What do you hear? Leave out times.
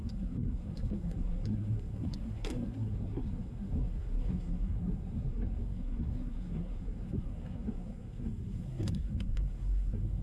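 Steady low rumble of city street traffic, with engine tones from passing cars coming and going and a few sharp clicks.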